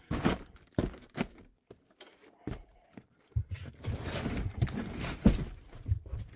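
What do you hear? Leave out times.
Cardboard boxes being handled and stacked: irregular scraping and rustling of cardboard in bursts, broken by sharp knocks and thumps.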